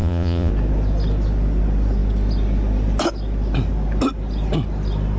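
A boat engine idling with a steady low hum, and a man coughing three times in the second half.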